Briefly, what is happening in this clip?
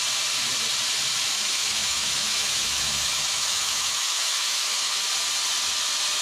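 Rebuilt angle grinder running unloaded with no disc fitted: a steady high whine over a loud hiss.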